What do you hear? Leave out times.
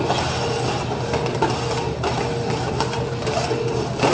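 Red plastic cups being slid and shuffled quickly over a wooden tabletop: a continuous scraping and rubbing with frequent light knocks as the cups are pushed, lifted and set down.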